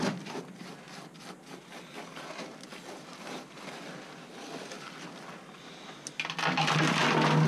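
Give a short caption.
Loose rock rubble being scraped and handled by hand, a rustling, scuffing clatter with small clicks of stones, in two louder spells.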